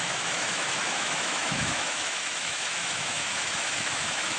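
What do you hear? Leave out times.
Small waterfall splashing and trickling down rock ledges: a steady hiss of falling water, with a couple of brief low thumps.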